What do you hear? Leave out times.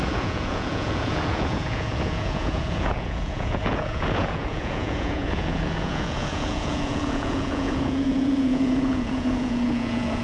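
Motorcycle engine running under way, its pitch rising and falling several times as it speeds up, changes gear and slows down, with steady wind rush on the microphone.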